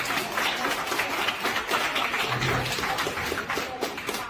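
A small crowd of restaurant diners applauding with dense hand clapping, easing off toward the end.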